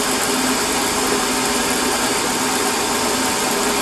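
Milling machine spindle running steadily at low speed with a wobbler edge finder in it, a steady hum with faint even tones.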